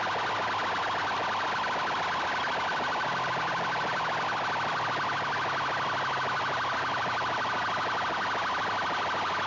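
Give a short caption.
A stack of horn loudspeakers blasting a very loud, harsh siren-like wail without a break.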